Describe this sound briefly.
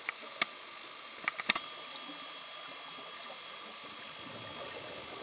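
Scuba divers' exhaled bubbles heard underwater, through a camera housing.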